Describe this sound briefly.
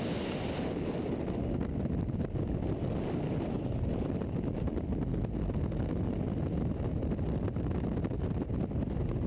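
Loud, steady rush of freefall wind buffeting the camera microphone during a tandem skydive.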